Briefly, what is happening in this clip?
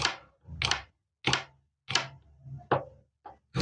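Toy cutting-play food being handled and cut.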